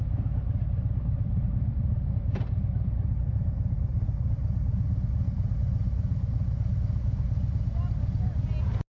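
Motorcycle engine idling with a steady low rumble, with a single sharp click about two and a half seconds in. The sound cuts off suddenly just before the end.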